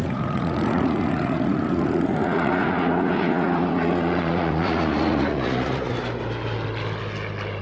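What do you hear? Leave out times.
Single-engine piston propeller aircraft flying overhead.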